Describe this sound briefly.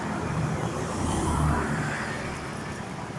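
Cars driving past close by, their engines and tyres swelling as each one passes.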